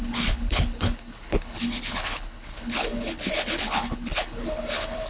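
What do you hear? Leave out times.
Graphite pencil scratching on sketchbook paper.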